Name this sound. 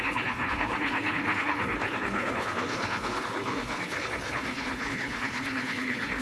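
model train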